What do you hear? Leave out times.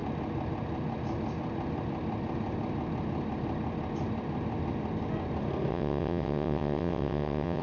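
Cummins ISL9 diesel engine of a NABI 40-SFW transit bus running steadily, heard from inside the bus, with a few faint ticks and rattles.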